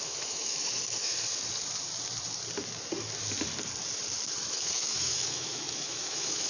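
Chicken drumsticks sizzling on a barbecue grill: a steady crackling hiss with a few faint pops.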